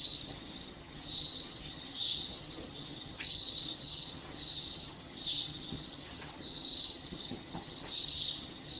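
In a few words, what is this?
insect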